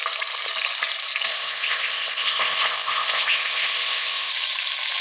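Pieces of raw pork sizzling in hot oil in a stainless steel pot as they go in to sear, with a steady crackling hiss and a few faint knocks as pieces are set down.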